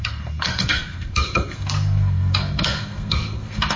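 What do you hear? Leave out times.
Steel lug nuts clinking and rattling against each other as they are handled, an irregular run of sharp metallic clicks.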